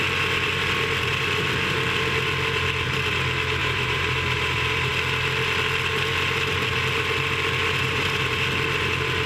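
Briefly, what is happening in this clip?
Small open-cockpit race car's engine running hard and steady, recorded onboard close to the engine, its pitch holding nearly constant with only slight rises and dips.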